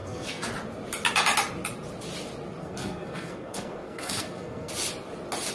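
Stainless steel stair railing being handled: a few short metal rattles and scrapes, the loudest cluster about a second in, over a steady low background.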